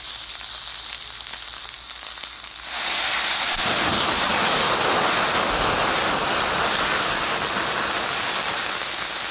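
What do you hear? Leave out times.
Ribeye steak sizzling on a hot flat steel griddle, a steady frying hiss.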